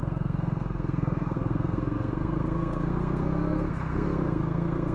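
Motorcycle engine running with a steady, even firing pulse, its pitch briefly dropping and picking up again about four seconds in.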